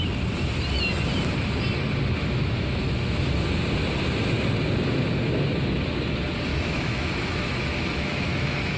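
Automatic car wash dryer blowers blasting air over the car, a loud, steady roar heard from inside the cabin.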